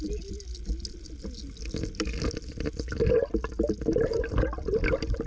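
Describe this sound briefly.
Muffled underwater sound picked up by a camera held below the surface: water sloshing and bubbling over a low rumble.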